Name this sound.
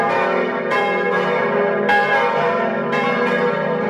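church bells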